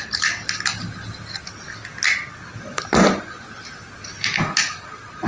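Small plastic Transformer toy being converted by hand from robot to plane: its joints and parts click and snap as they are twisted and folded, about a dozen sharp clicks at uneven intervals, the loudest about two and a half seconds in.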